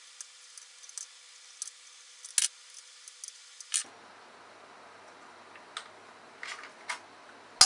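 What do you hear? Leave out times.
Scattered small sharp clicks and rattles of hard plastic as a COM2003 steering column switch module is handled and put back together.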